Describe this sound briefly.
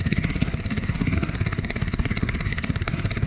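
An engine running steadily at an even speed, like a small tractor engine, with a faint steady tone above it.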